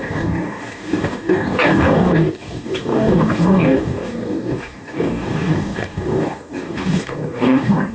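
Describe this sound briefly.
Pigs grunting as a boar mounts and mates a sow in a pen, with scattered sharp knocks.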